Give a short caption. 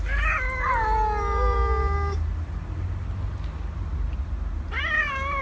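Two male cats howling at each other in a standoff.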